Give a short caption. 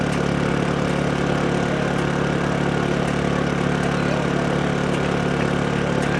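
Steady low motor hum, running evenly without change, over a broad noisy haze.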